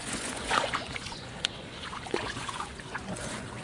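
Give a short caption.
Shallow water splashing and trickling as a large redtail catfish is worked out of a landing net by hand at the water's edge, with small knocks from the net's frame.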